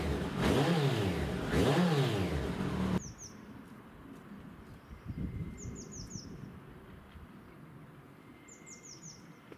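Kawasaki ZZR1400's inline-four revved repeatedly through Blackwidow end cans fitted with their baffles (dB killers): the pitch rises and falls with each blip. The engine cuts off abruptly about two and a half seconds in, leaving small birds chirping in quick runs of short falling notes over a quiet background.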